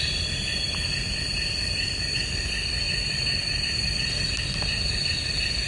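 Night insect chorus, a steady high-pitched trilling at several pitches, over a low steady rumble; one faint click about four and a half seconds in.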